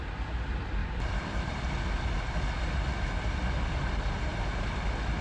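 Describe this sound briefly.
Steady low rumble with a hiss over it, like road traffic or wind noise.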